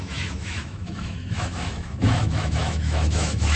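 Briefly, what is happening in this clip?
Scrubbing a bathroom cabinet surface by hand to work off stuck-on cream, in quick back-and-forth rubbing strokes.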